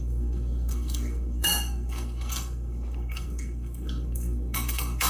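Spoons and chopsticks clinking and scraping against bowls while eating, a series of short, sharp clinks, loudest about one and a half seconds in and again about four and a half seconds in.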